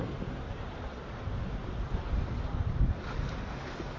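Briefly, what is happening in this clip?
Wind buffeting the microphone over waves and the rushing wash of outboard-powered boats running past through choppy water.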